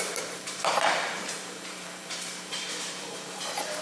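A few sharp taps, then two louder knocks about a second in with a short ringing tail: a wooden paddle striking a hand-coiled clay pot as it is shaped. Faint room tone for the rest.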